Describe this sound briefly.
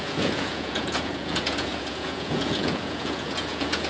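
Swamp buggy driving along a bumpy dirt trail: its engine running steadily under a constant clatter and rattle of the open vehicle's frame.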